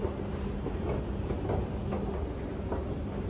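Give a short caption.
Steady low rumble of a moving public-transport vehicle, with a constant hum and scattered light clicks and knocks.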